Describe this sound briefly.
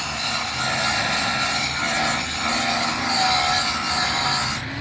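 Angle grinder with an abrasive disc grinding down weld build-up on the broken teeth of a steel helical gear pinion, shaping the rebuilt teeth; a steady grinding screech over the motor's whine.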